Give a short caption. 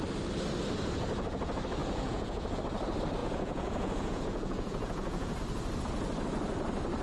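Helicopter turbine and main rotor running, a loud steady whine and rush with an even pulsing rotor beat.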